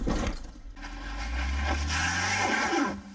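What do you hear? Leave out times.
Vehicle engines revving under load in a rapid series of short cuts, with knocking and scraping between.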